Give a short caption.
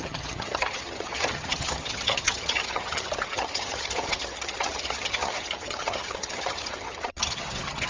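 Steady rain falling.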